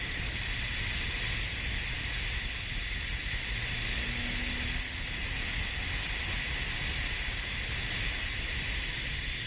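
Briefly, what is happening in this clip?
Steady road and wind noise from a Porsche 968 at speed, a constant heavy rumble.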